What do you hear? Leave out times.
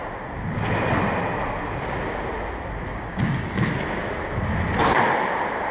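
Squash ball being hit by rackets and striking the court walls during a rally.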